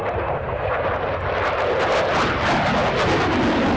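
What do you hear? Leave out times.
F-16 fighter jet engine noise as the aircraft manoeuvres overhead, swelling and fading.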